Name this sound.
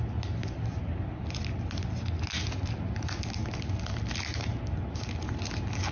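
plastic wrap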